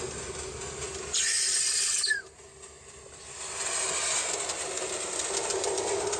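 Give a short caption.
Aster gauge 1 live-steam model of a DB class 01 locomotive running, with a steady steam hiss and mechanical running noise.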